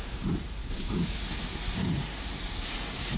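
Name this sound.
steam locomotive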